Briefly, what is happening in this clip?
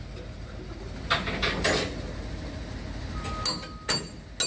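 Scattered sharp metal clanks and knocks from work on a train carriage's bogie and underframe.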